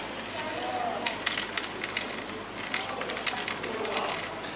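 Light clicks and ticks of steel leader wire being twisted by hand to finish off a fishing trace, over a murmur of faint background voices.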